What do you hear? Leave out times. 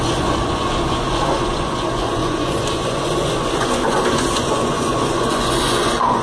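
Steady background hum with faint handling noises around a manual heat press closed on an envelope.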